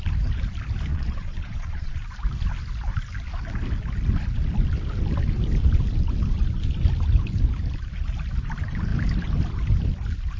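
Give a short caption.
A shallow creek trickling.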